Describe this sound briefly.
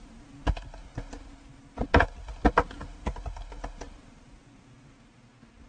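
Scattered computer keyboard keystrokes.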